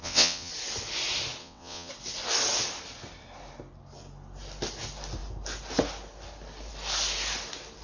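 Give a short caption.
A long cardboard shipping box being handled and opened with a knife: scratchy rustling and scraping of cardboard and packing tape in several stretches, with sharp knocks against the table.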